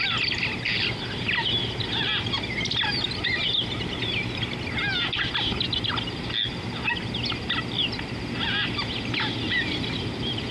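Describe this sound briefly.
A chorus of many birds calling at once, a dense stream of short chirps and chattering calls overlapping without a break.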